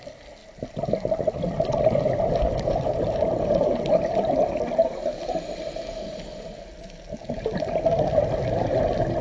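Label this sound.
scuba bubbles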